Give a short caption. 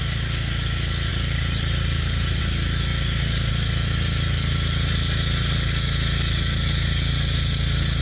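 An engine running with a steady low rumble that grows gradually louder.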